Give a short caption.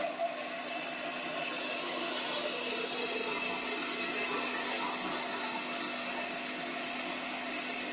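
Yonanas frozen-fruit dessert maker running with a steady motor hum and grinding as frozen fruit is pressed down the chute with the plunger and mashed through the blade.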